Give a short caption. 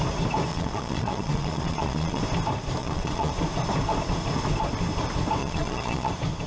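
Recorded full-size steam locomotive sounds.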